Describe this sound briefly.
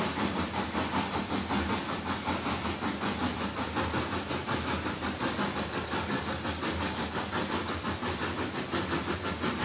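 1931 Sentinel DG6P steam waggon, rebuilt as a bus, driving under steam: its two-cylinder double-acting steam engine beats out a fast, even chuff over a steady hiss of escaping steam. The sound fades slowly as the bus pulls away.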